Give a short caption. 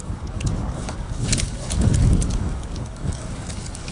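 Pruning shears and loppers snipping fruit-tree branches: a scattering of sharp clicks.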